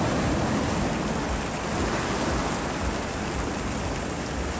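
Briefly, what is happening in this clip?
Steady rush of heavy rain and wind over a stormy sea, with wind buffeting the microphone.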